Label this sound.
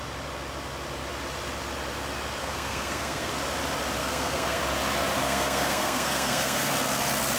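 backhoe loader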